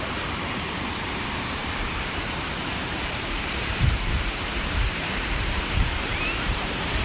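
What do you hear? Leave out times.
Mountain stream rushing over rocks in white-water rapids, a steady rush of water.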